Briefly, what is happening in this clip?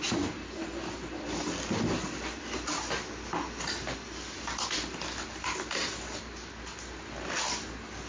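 Cardboard boxes being handled and opened: scattered knocks, taps and scrapes of card as box flaps are pulled open and boxes are moved and set down.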